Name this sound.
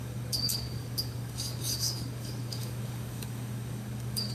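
feeler gauge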